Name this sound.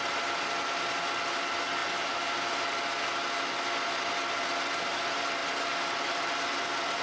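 lathe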